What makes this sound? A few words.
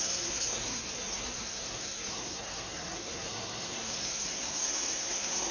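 hiss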